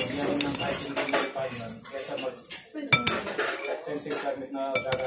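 A metal spoon clinking and scraping against a bowl while eating noodle soup, with a run of small clatters and sharp clinks about three and five seconds in.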